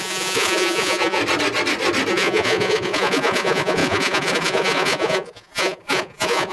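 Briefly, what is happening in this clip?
Electric jigsaw cutting a circular hole in a washing machine's sheet-metal side panel, a steady harsh cutting sound.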